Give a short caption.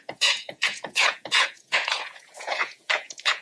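Chopsticks whisking raw eggs into grated zucchini in a wooden bowl.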